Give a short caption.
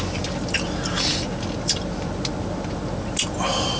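Handling of a cardboard burger box and a ranch sauce cup squeezed onto a cheeseburger.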